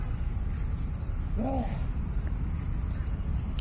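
Steady high-pitched insect trill over a low background rumble, with a faint distant voice about one and a half seconds in.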